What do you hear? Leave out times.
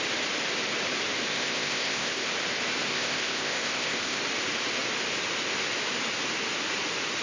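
Waterfall: water rushing over rock ledges in a steady, even noise.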